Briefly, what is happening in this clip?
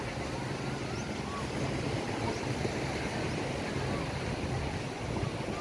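Beach ambience: a steady wash of small waves and wind on the microphone, with faint distant voices of people on the beach.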